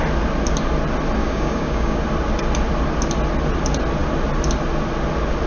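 A few faint, sharp computer mouse clicks at irregular intervals, several of them doubled, over a low steady hum.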